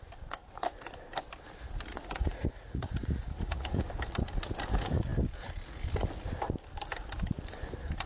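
Cyclocross bike ridden over a bumpy, leaf-covered dirt singletrack: tyres rolling with a low rumble, and the bike rattling and knocking irregularly over roots and ruts.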